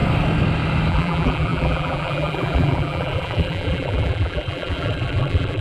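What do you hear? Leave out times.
Dual-sport motorcycle engine running steadily while riding, heard from a handlebar-mounted camera with wind noise on the microphone.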